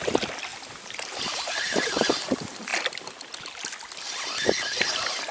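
Water lapping and trickling against an inflatable boat, with scattered soft knocks from handling a spinning rod and reel.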